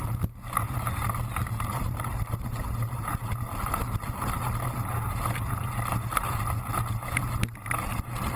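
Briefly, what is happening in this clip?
Wind rush and steady low rumble on a bike-mounted action camera as a cyclocross bike is ridden at race speed.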